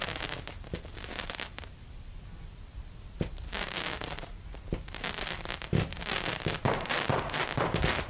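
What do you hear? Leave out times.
A 16 mm, 84-shot fireworks cake (battery) firing shot after shot, each with a crackling, sparking tail.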